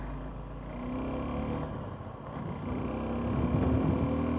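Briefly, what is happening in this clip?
Suzuki 249 cc single-cylinder motorcycle engine accelerating hard.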